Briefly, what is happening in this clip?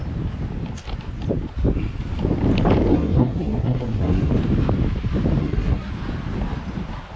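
Wind buffeting the microphone: a loud, low, gusting rumble that rises and falls.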